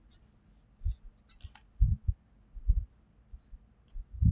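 A few short, dull low thumps, the strongest about two, three and four and a half seconds in, with faint clicks between them.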